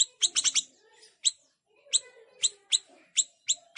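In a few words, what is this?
bulbul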